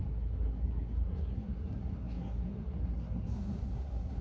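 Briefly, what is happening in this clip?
Steady low engine and road rumble from inside a moving city bus, with a constant mid-pitched whine and a few light rattles.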